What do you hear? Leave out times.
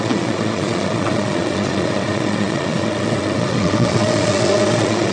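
Komatsu PC200LC excavator's diesel engine running steadily as the machine tracks down off a lowboy trailer.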